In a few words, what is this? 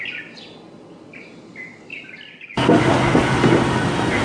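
birds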